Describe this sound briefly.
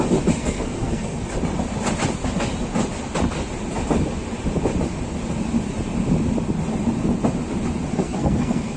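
Express passenger train running at speed, heard from the open doorway of a coach: a steady running noise from the wheels and track, with wheels clicking over rail joints now and then.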